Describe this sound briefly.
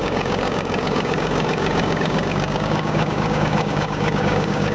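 1939 Oliver 70 Row Crop tractor's six-cylinder engine running steadily at low speed while the tractor is driven slowly around the yard.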